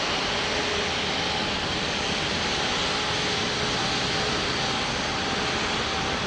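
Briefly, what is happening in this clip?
Airbus A350-900's Rolls-Royce Trent XWB jet engines running at low thrust while the airliner taxies: a steady, even jet rumble and hiss with a faint steady whine.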